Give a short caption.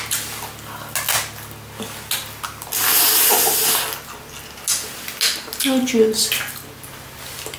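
Close-miked sounds of boiled crawfish being peeled and eaten: shells crackling and snapping in irregular sharp clicks, with wet sucking and chewing between them. A faint steady low hum runs underneath.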